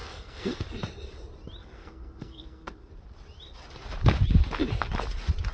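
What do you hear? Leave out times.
Footsteps on a gravel and dirt track, with a few faint short bird chirps.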